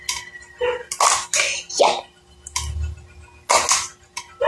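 Kitchen knife cutting through crisp water spinach stems onto a plastic cutting board: a few short, sharp snapping cuts at irregular intervals, the loudest about a second in, two seconds in, and a close pair near the end.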